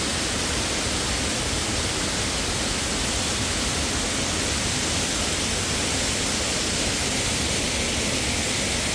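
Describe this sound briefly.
Waterfall.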